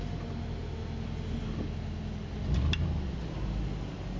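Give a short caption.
Range Rover Sport engine working up a sandy hill, heard from inside the cabin.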